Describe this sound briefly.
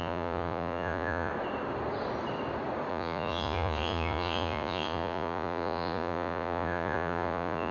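Outdoor ambience: a steady hiss and low rumble of background noise.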